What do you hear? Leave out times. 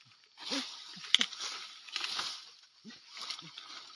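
Intermittent splashing and sloshing of shallow muddy water, with rustling vegetation and a few sharp clicks.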